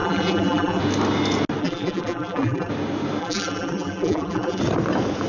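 Hand-tool work on a blackened stainless-steel part: a wrench turned on the part clamped in a cast-iron bench vise, giving sharp metallic clicks and knocks about two and a half seconds in and several more after four seconds. A steady hum runs underneath.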